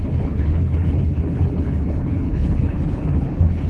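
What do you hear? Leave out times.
Chevrolet S10 ZR2 pickup driving slowly on a dirt track: a steady low rumble of engine and tyres.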